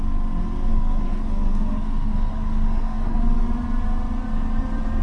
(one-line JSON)
{"title": "Brookwood Rise, Northside, Dublin, Irlande - in the DART going to Howth", "date": "2019-06-21 15:19:00", "description": "Field recording in the DART, Stop Stations, Going to Howth\nRecording Gear : Primo EM172 omni (AB) + Mixpre-6\nHeadphones required", "latitude": "53.38", "longitude": "-6.19", "altitude": "26", "timezone": "Europe/Dublin"}